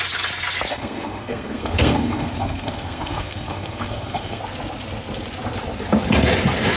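Two sharp knocks about four and a half seconds apart, the second followed by a few lighter clatters, over a low steady hum in a kitchen beside a running oven.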